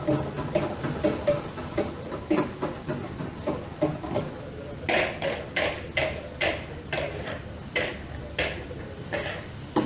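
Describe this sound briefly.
A stirring utensil clicking against the sides of a metal saucepan as egg yolks and sugar are mixed into hot milk for a custard.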